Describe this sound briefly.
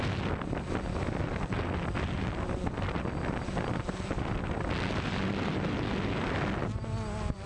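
DJI Phantom quadcopter's motors and propellers buzzing steadily, recorded by the camera on board, with wind rushing over the microphone.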